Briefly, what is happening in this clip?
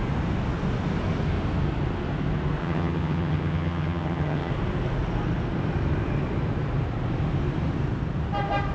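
Steady city street traffic.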